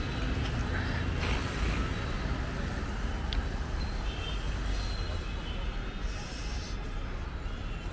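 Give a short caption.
Busy street traffic.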